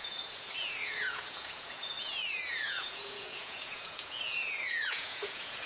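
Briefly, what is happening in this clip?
Rainforest ambience: a steady high insect drone.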